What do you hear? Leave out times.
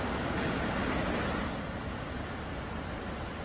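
Steady roar of Athabasca Falls, the Athabasca River pouring over rock ledges into a narrow gorge. The loudness jumps abruptly a few times.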